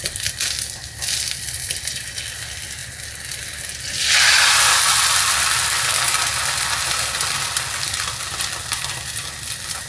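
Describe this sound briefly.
Egg and mushroom omelette sizzling in a hot frying pan.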